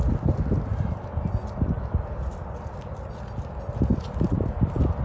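Footsteps on an asphalt path, with a run of taps about three a second near the end, over a low, uneven rumble of wind on the microphone.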